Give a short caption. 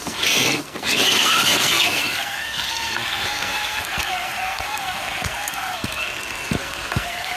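Electric motors and gear drives of RC crawler trucks whining, the pitch wandering up and down with the throttle as they crawl through mud.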